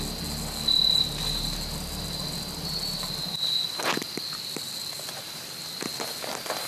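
Insects chirping in a steady high drone in swampy woodland. From about four seconds in, one sharp snap and then several lighter crackles, typical of footsteps on leaf litter and twigs.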